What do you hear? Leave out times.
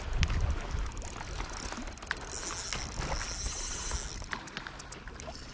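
Fishing reel being cranked in two short spells, a fine whirring ratchet, while a hooked striped bass is fought from a kayak.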